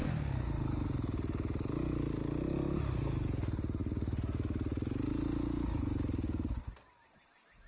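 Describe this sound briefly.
Enduro dirt bike engine running steadily at trail speed.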